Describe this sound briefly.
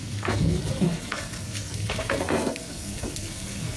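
Pieces of chicken tail sizzling in a frying pan while a wooden spatula stirs them, scraping and knocking against the pan a few times.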